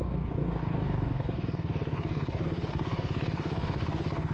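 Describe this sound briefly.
ATV engine running steadily close by.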